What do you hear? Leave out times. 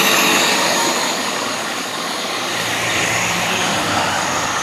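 Articulated city bus pulling out and passing close by.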